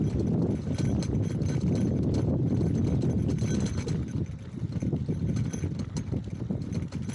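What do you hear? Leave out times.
Bicycle rolling along a road, rattling and knocking in quick irregular clatters, with wind rumbling on the microphone.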